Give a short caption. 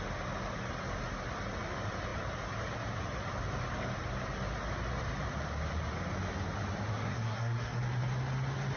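Road traffic: a steady wash of passing cars.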